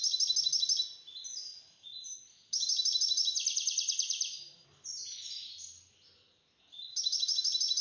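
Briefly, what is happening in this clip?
European goldfinch singing.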